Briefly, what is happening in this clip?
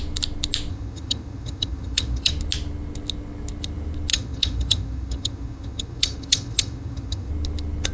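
Bare, unlubed linear mechanical keyboard switches, among them Kailh Red and JIXIAN Holy Dog, pressed and released between the fingertips one after another.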